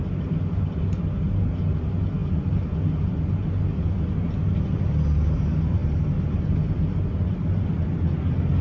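A steady low rumble of background noise, unchanging, with no distinct events in it.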